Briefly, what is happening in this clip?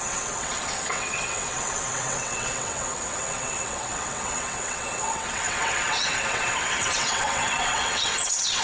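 Forest ambience.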